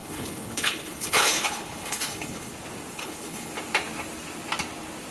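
Steel link chain clinking and rattling as it is handled and hung on a bent steel ring held in a bench vise: a quick run of clinks about a second in, then a few single metallic ticks.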